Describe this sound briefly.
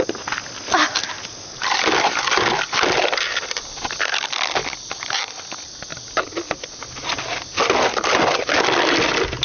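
Close handling of a plastic ice cup and a bottle on a table: plastic crinkling and crackling, with sharp clicks and taps as the cup's plastic lid is worked and the bottle and cup are set down.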